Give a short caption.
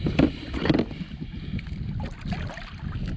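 Wind buffeting the microphone on a kayak at sea.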